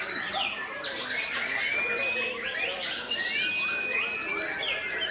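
White-rumped shamas (murai batu) in cages singing many at once: a dense mix of overlapping whistles, trills and chattering calls, with a long clear whistle about two seconds in and another held whistle just before four seconds.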